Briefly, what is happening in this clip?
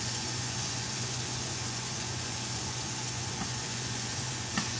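Steak bites frying in a hot nonstick frying pan, a steady sizzle.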